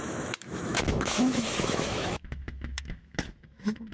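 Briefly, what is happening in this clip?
Military weapons fire.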